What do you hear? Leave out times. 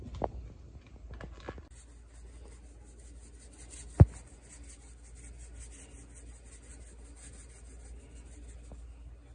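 A few faint taps and clicks.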